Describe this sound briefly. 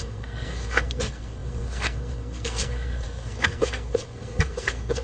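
Gloved hands kneading a ball of seitan dough on a floured wooden board.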